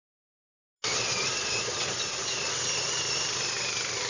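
Silence for about a second, then an off-road buggy's engine cuts in abruptly, running steadily as the buggy drives, heard from on board, with a faint whine that wavers up and down.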